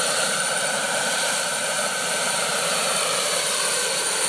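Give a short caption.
Jakadofsky model gas turbine in a scale RC helicopter, running steadily with a high whine mixed with rotor noise as it flies.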